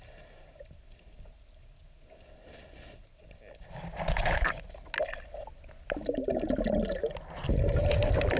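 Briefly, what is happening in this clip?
Diver's scuba regulator heard underwater through the camera housing: three long bursts of bubbling exhalation, with muffled water noise between them.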